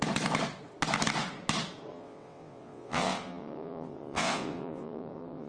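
Firecrackers going off inside a burning microwave oven. A quick run of sharp bangs comes in the first two seconds, then two louder single bangs about three and four and a half seconds in.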